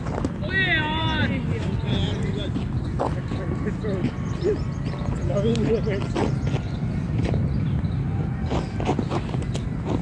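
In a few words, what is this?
cricket ground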